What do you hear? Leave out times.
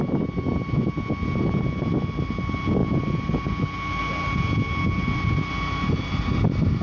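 Ford F700 truck's 6.1L V8 gas engine running, with a steady high whine over an uneven low rumble.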